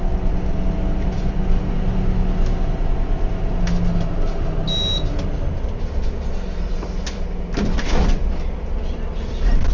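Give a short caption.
Autosan M12LF CNG city bus running on the move, heard from the driver's cab.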